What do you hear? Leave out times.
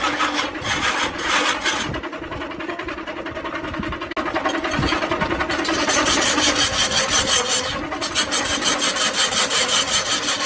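A turning tool cutting a spinning coconut palm log on a belt-driven wood lathe: a steady rough rasping over the lathe's running hum.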